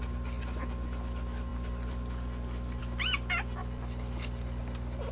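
Newborn puppies squealing: two short high-pitched squeals about three seconds in and a faint squeak near the end, over a steady low hum.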